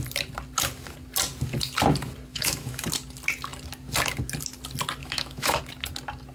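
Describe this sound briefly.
Fingers pressing and squeezing thick pudding slime in a glass bowl, making sharp pops and squelches.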